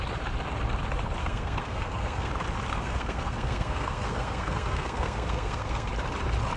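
Steady outdoor background noise with a low rumble and an even rushing hiss, without distinct events.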